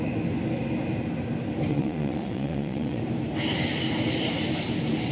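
Train running at speed, heard from inside a carriage: a steady rumble of wheels on rails, with a hissing rush that comes in suddenly about three and a half seconds in.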